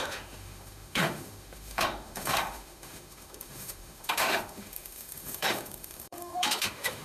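Metal tongs scraping and clinking against glowing coals and the iron firebox of a small wood-and-charcoal stove, in about eight short separate strokes roughly a second apart.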